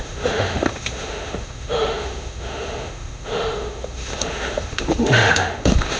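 A person breathing hard from the exertion of climbing steep steps, a heavy breath about every second and a half. A few sharp clicks or footfalls come in between, the loudest near the end.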